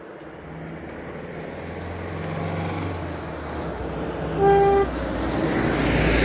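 Road traffic noise building up as a vehicle approaches and goes past, with one short, steady-pitched car horn toot about four and a half seconds in.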